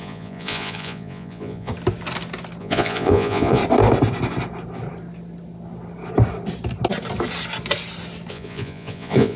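Kitchen prep handling noises: sharp knocks and taps of utensils and containers on a bowl and counter, busiest near the middle. There is a brief rustle of the plastic bag of powdered sugar, over a steady low hum.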